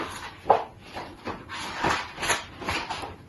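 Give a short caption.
Pages of a large picture book being handled and turned: a string of faint, irregular paper rustles.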